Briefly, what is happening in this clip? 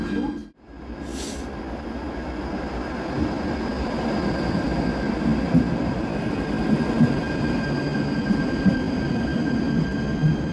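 Cologne Stadtbahn light-rail train in an underground station: a steady rumble with a thin electrical whine.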